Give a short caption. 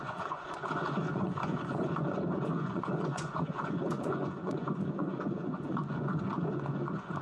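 Camcorder soundtrack of a bareback horse ride played back through a television speaker: steady rough noise with many small knocks and rubbing from the ride.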